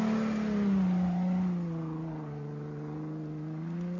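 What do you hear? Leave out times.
Off-road 4x4 engine revving.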